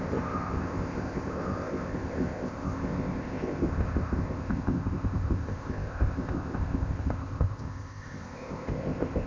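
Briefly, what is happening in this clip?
CAT 953K track loader working, its diesel engine running hard under load with a wavering whine that rises and falls as the machine moves.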